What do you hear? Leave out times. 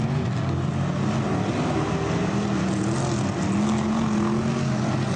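Engines of several Bomber-class stock cars racing together, loud and continuous. Their overlapping pitches rise and fall as the cars accelerate and back off through the turns.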